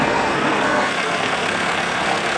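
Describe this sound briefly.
Steady road-traffic noise from cars driving past, with car engines running close by.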